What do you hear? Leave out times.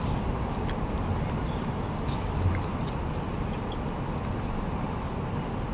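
Steady low background noise of an outdoor setting, with a few faint clicks.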